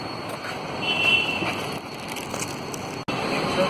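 Street background noise with a vehicle horn giving a short toot about a second in; the sound cuts off abruptly near the end.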